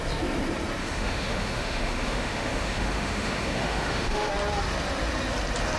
Calle Hernando de Carabeo, Nerja - Siesta, walking the alleys
Field recording is one thing to do during siesta.
Beware of the dog!